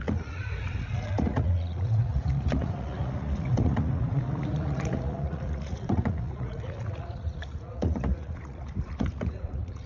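Kayak paddle strokes dipping and splashing in calm water, a sharp splash or knock every second or so. Through the first half a gondolier sings faintly, with long held notes.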